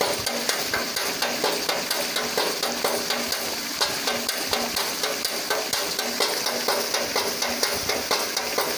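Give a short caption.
A homemade water-wheel rat and bird scarer: water from a pipe splashes steadily onto a small paddle wheel.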